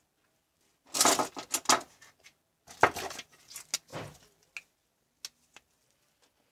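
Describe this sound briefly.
Clicks, rattles and rustling from hands handling the plastic case and loose wires of an 18650 battery pack.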